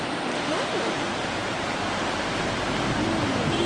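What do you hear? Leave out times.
Lidder River, a fast mountain river, rushing over rocks and rapids: a steady, even roar of white water.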